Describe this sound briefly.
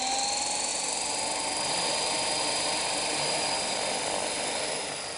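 Radio-controlled model helicopter spinning up on the ground.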